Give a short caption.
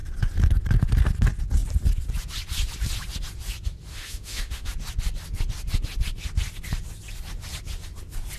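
Bare hands rubbing and cupping together right up against a microphone, making a fast, dense dry crackle mixed with deep thuds from the close mic.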